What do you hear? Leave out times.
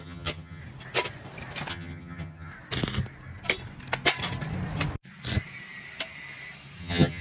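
Sharp metallic clinks and scrapes as a screwdriver is worked against a small welded steel-plate box.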